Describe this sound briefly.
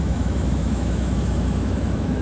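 Steady airport apron noise: a low rumble of engines with a thin high whine that rises slowly in pitch, and a few sharp clicks.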